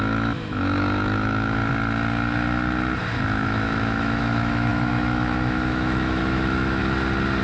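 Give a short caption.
Big-bore 440 Honda 400EX quad's single-cylinder four-stroke engine, fitted with an HMF muffler, pulling away from low revs and accelerating hard.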